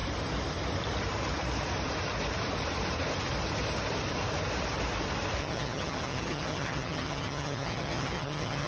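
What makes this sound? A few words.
running water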